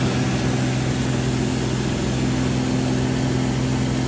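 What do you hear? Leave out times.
Pitts aerobatic biplane's piston engine and propeller running with a steady drone, heard from inside the cockpit, with wind rush over it.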